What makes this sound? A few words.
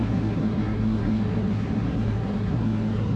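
lawn tractor engine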